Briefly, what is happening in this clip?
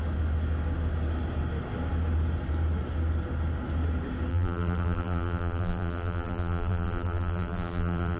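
Osprey 2000 ferry's engines running underway.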